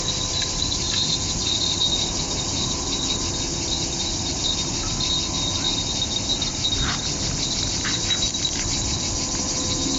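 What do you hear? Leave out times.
Steady chorus of insects: a high, fast-pulsing buzz that runs without a break.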